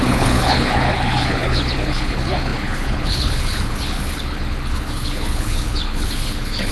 永鎮廟, 壯圍鄉永鎮村 - In front of the temple
In front of the temple, Birdsong sound, Small village, Traffic Sound
Sony PCM D50+ Soundman OKM II